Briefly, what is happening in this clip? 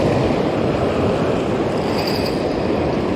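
Sea surf washing over the rocks at the water's edge.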